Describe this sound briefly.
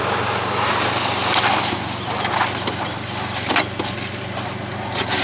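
Fishing net being paid out over the side of a metal boat: water noise and a few sharp knocks of the net's floats and weights against the hull, over a steady low hum.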